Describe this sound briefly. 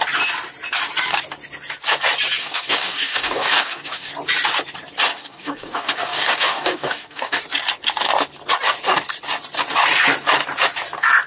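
Quick, irregular scraping, rubbing and tapping, over a faint steady low hum.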